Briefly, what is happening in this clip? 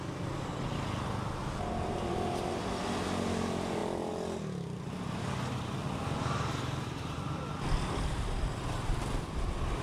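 Busy road traffic.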